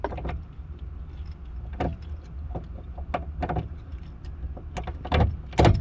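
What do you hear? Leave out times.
Metal clicks, knocks and rattles of a car ignition lock cylinder being pushed and worked by hand into its steering-column housing, a small metal rod knocking against it. Sharp single clicks are scattered throughout.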